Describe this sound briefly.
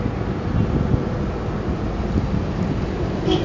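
Steady wind-like rumble on the microphone.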